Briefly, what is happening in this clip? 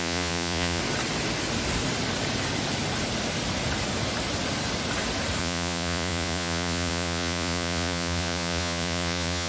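Steady rushing of a waterfall, an even hiss of falling water with no change in level.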